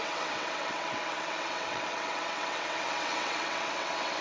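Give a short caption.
Volvo FM fire truck's diesel engine running steadily at a constant pitch, a level hum with a faint whine in it.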